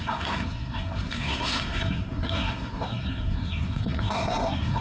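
Chickens clucking, with a louder, longer call about four seconds in; paper crinkling as a paper-bag package is handled.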